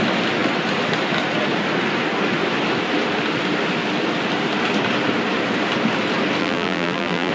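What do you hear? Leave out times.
OO gauge model trains running on the layout's track: a steady noise of wheels rolling on the rails and small motors running.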